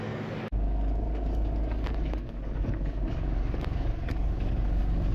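Camper van's engine running from inside the cab as it pulls away: a steady low rumble with a few sharp clicks scattered through it.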